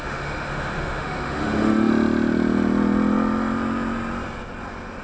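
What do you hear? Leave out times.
Onboard sound of a bucket go-kart's FXR150 motorcycle engine at racing speed. It revs up with rising pitch along the straights and drops off sharply for the corners, several times over.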